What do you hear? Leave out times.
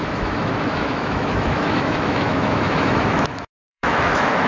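South Western Railway electric multiple unit running away along the track below, a steady rumble and hiss.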